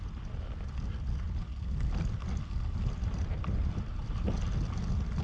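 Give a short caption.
Wind buffeting the action camera's microphone during a slow bicycle ride on a sandy dirt road, a steady low rumble. Scattered small clicks and crackles from the tyres on grit come through the rumble.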